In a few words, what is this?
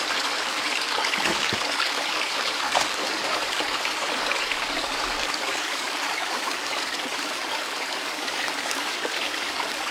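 stream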